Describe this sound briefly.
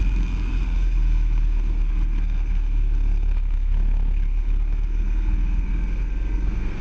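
Engine of the vehicle carrying the camera running steadily at road speed, under heavy wind rumble on the microphone, with a steady high whine over it.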